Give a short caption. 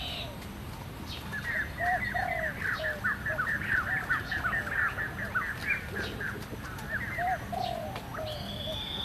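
Wild birds calling.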